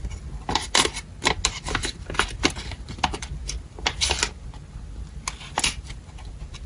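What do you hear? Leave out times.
Origami paper being folded and creased by hand.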